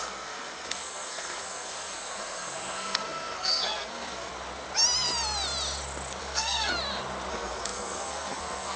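Two-day-old kittens mewing while nursing: about six short, high-pitched cries, each rising then falling in pitch, a cluster of them in the middle and more near the end.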